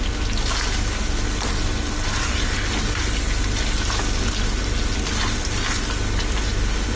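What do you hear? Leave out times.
Thick chicken-wing sauce sizzling steadily in a nonstick wok on low heat as it reduces toward dry, stirred with a wooden spatula, with a few light clicks of the spatula.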